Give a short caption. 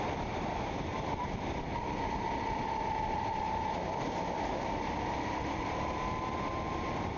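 Onboard sound of a Sodi racing kart's four-stroke engine running hard at racing speed over a dense rumble.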